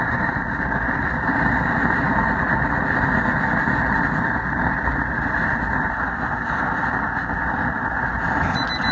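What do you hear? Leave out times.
Propane torch burner firing into a small homemade refractory furnace.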